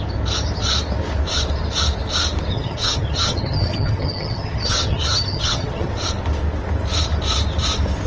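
Aerosol spray-paint can sprayed in short, quick bursts, about two a second, as fine detail strokes are laid on a canvas. The bursts are faint, over a steady low hum.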